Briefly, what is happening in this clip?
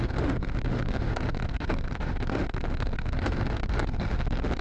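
Loud, distorted driving noise from inside a car, picked up by a dash cam's microphone: a steady rumble of the car and its tyres on wet road, with many small clicks.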